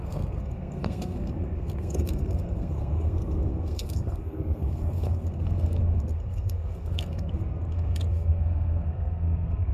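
Handling noise while a spinning rod and reel are held and worked: scattered small clicks and rustles over a steady low rumble, with one sharp click about half a second in.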